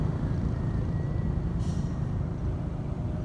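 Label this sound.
truck engine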